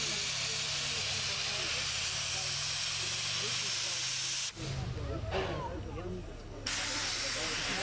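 Steam locomotives venting steam: a loud, steady hiss that cuts out abruptly about four and a half seconds in and starts again about two seconds later, with crowd voices underneath.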